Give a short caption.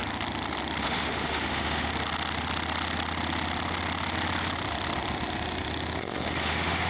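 Motorcycle engine running on the road under a steady rush of noise.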